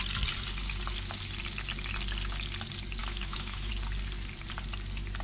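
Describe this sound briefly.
Sliced onions hitting hot oil in a pan and frying, with a steady hiss full of small crackles.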